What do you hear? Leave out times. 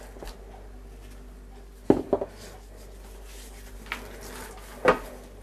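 Gloved hands rubbing dry spice rub into a raw pork neck in a stainless steel tray, with sharp knocks of the meat and hand against the metal tray as it is worked and turned over.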